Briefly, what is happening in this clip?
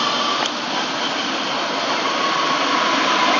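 Noise of motor vehicles passing, swelling and fading.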